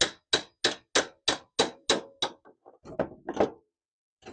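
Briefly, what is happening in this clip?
Pliers used as a makeshift hammer striking the steel hinge rod of a mower deck's discharge chute.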